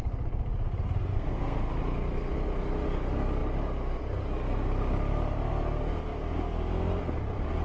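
KTM 390 Adventure's single-cylinder engine running at low speed on a dirt track, heard from the rider's helmet with a heavy low rumble, its note wavering slightly with the throttle.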